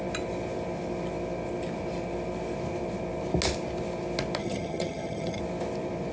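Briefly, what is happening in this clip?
A steady background hum.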